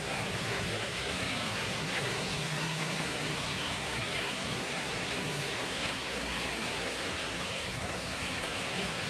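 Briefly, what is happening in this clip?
Heavy rain pouring steadily onto pavement, a flooded street and trees.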